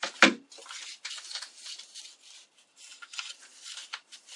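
A single knock about half a second in as a hot glue gun is set down on the table, then paper rustling and crinkling as a book-page petal is rolled and pinched into a cone between the fingers.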